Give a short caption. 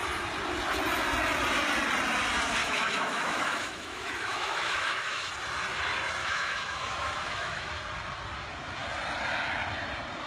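Turbine engines of a jet-powered hoverboard running at high power, a loud continuous jet roar and whine as it lifts off and flies.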